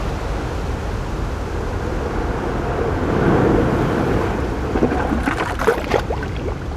淡水海關碼頭, New Taipei City - Waves
Wind, Waves, Small pier
Sony PCM D50